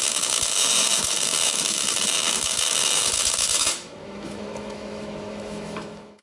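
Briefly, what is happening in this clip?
Arc welder tack-welding a catalytic converter into a steel exhaust pipe.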